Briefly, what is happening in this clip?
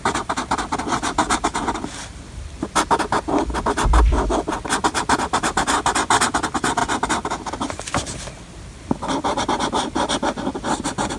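Felt-tip marker scribbling on paper in quick back-and-forth strokes as it colours in.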